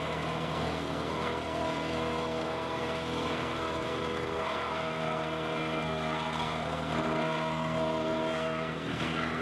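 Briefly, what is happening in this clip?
Wacker Neuson VP1550 plate compactor running steadily, its small engine and vibrating plate working across newly laid concrete pavers.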